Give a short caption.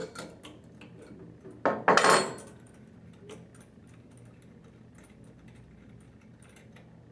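Scattered metal clinks and taps of a wrench and nuts being worked and set down on a wooden workbench while the packing gland is taken off an internal gear pump's shaft.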